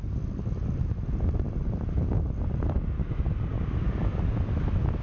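Wind buffeting the microphone of a bicycle-mounted camera while riding, a steady low rumble with a fluttering texture.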